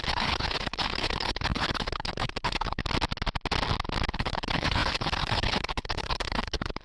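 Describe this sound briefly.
Motorcycle riding at speed, heard from an on-board camera: wind rushing over the microphone mixed with engine noise.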